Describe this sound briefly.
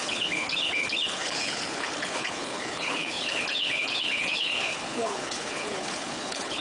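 Hoofbeats of a chestnut Thoroughbred mare on grass.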